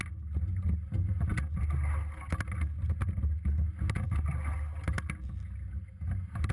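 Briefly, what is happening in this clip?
Single scull being rowed.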